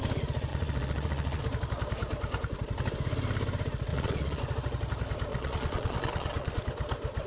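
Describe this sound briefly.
Royal Enfield Classic 350's single-cylinder engine running with an even run of firing pulses.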